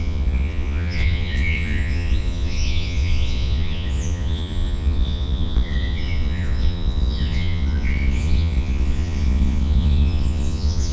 Niedertiefenbach, Beselich, Deutschland - forest ambience
early spring, cold and wet, evening forest ambience, woodpeckers, unavoidable aircraft. airtraffic has increased a lot in this area because of the near-by Frankfurt International airport about 80km away, planes are present all day and night. a pity and very unpleasant.
(Sony PCM D50, Primo EM172)
28 March 2016, 17:45